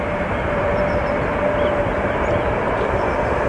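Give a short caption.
An engine runs steadily: an even rumble with a steady droning tone, and a few faint high chirps scattered through it.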